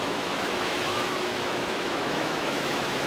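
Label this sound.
outboard motor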